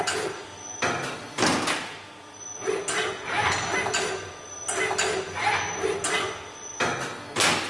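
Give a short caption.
Wire-bending machine cycling.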